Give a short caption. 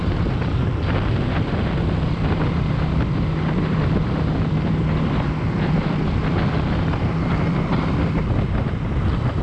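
Motorcycle engine running steadily on the move, with wind rushing over the microphone.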